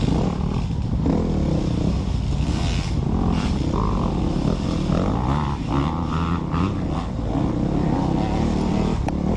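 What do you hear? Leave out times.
250cc off-road dirt bike engine revving up and down as it works along a tight, bumpy woods trail, its pitch rising and falling with each throttle burst.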